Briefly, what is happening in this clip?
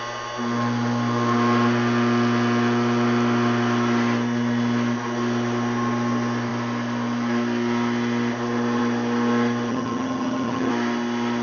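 CNC router spindle running at a fixed 12,000 RPM while a 1/8-inch aluminium routing bit cuts sheet aluminium: a steady machine hum and whine with the hiss of the cut.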